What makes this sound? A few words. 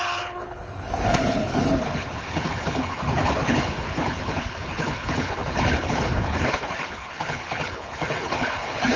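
train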